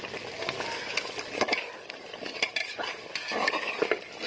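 A wooden spatula stirring mutton curry with potatoes in a metal pot: irregular scraping and light knocks against the pot's sides, with the curry sizzling underneath.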